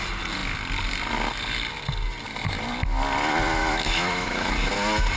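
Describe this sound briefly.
Dirt bike engine heard from the rider's helmet, revving up and down as he accelerates and backs off through the track's turns and straights.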